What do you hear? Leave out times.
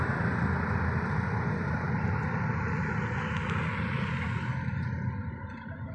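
Steady road-traffic noise from a busy city street, engines and tyres blending into a swelling and ebbing rumble.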